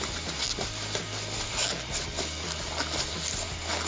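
Thin clear plastic bag crinkling and rustling in the hands as it is worked open around a jelly ball: a run of irregular, dry crackles.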